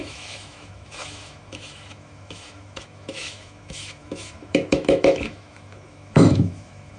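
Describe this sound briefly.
Bran flour being poured and scraped out of a plastic bowl onto a heap of flour, heard as soft rustling hisses.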